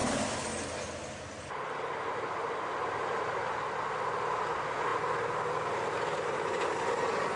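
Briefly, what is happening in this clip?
Heavy off-road rally trucks driving on a sandy forest track, their diesel engines running hard with a deep rumble and changing revs.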